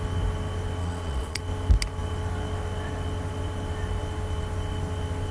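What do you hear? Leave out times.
A steady low electrical hum with a faint high whine, with scattered sharp computer mouse clicks, about eight of them.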